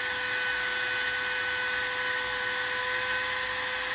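Compact trim router running at a steady speed with a high whine, flush-trimming veneer level with the edge of a plywood cabinet panel.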